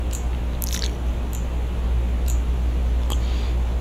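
Computer mouse clicking about five times, roughly one click every second or less, the sharpest about a second in, over a steady low hum.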